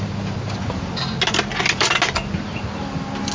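Hard objects clinking and knocking together in a few sharp clicks, most of them in a quick cluster about one to two seconds in.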